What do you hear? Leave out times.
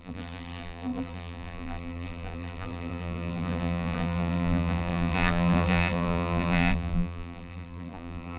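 Off-road 4x4 engine running under load, its pitch rising and falling as the throttle is worked.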